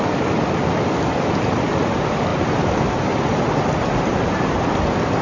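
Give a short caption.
Shallow river water rushing steadily over rocks and boulders in rapids.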